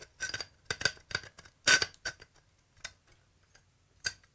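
Metal Bowens-mount speed ring being twisted and tightened in the hands, its parts clicking and clinking in a quick irregular run of sharp ticks that thins out after about two seconds, with one last click near the end.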